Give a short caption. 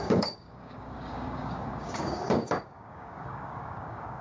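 Metal-cutting bandsaw running through 3/4-inch stainless steel bar. Cut-off lengths drop onto the wooden floor several times and clink against the other pieces with a sharp metallic ring.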